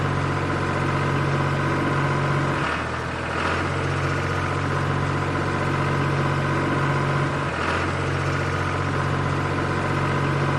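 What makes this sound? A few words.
tractor engine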